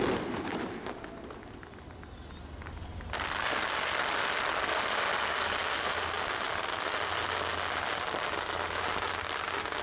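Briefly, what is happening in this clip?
Firecrackers going off.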